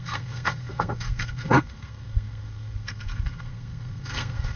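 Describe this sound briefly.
A steel pipe is handled and laid down on a wooden workbench: scattered soft clicks and taps.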